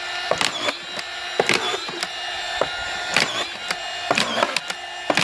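Cordless DeWalt screwdriver with a collated screw magazine attachment driving a strip of screws into pallet wood. The motor runs with a steady whine, broken by a sharp clack roughly once a second as each screw is fed and sent home.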